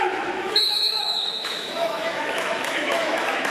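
A referee's whistle gives one high, steady blast lasting about a second, starting about half a second in, over the chatter of spectators.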